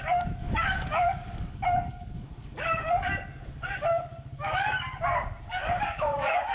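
A pack of rabbit hounds baying on a rabbit's trail, several dogs calling at once in repeated, overlapping bays.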